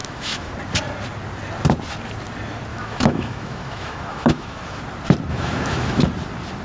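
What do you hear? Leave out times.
Sledgehammer pounding the loose dirt around a wooden post to compact it.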